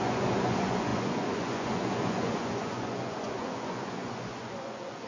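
Steady rushing noise of a working water mill, the water driving it and the runner millstone turning, with a low hum under it. It fades gradually over the second half.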